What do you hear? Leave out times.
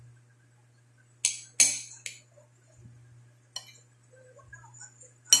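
Dishes clinking as they are handled.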